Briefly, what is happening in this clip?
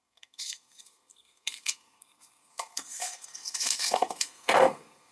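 Handling noise from a cut-open LED bulb: short clicks, scrapes and clinks of its broken plastic shell and clear light guide as the circuit board is worked free.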